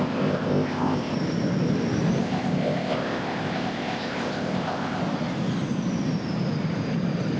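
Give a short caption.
Several Canadair CT-114 Tutor jets taxiing, their single turbojet engines running with a loud steady rush and a high whine that slides down and back up in pitch a few times.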